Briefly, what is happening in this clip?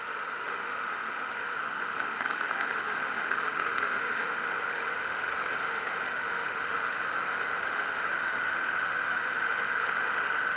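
Harley-Davidson motorcycle riding at road speed: a steady engine drone mixed with heavy wind and road noise on the camera.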